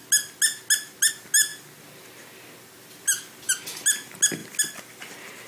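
A dog's plush squeaky toy being squeezed by hand: two runs of about six short squeaks each, roughly three a second, with a pause of about a second and a half between them.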